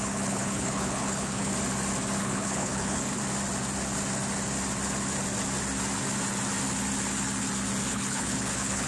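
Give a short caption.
Small motorboat's engine running steadily at speed, a constant low drone, with the rush of churning water from the wake.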